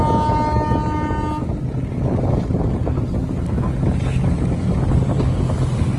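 Motorboat engines drone low and steady under wind and water noise at sea. A steady pitched tone with several overtones sounds at first and cuts off suddenly about one and a half seconds in.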